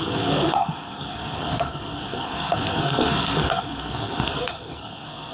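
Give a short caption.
Diced zucchini sizzling steadily in olive oil in a frying pan as it is stirred, with a few sharp clicks of a utensil against the pan. The pieces are browned (golden).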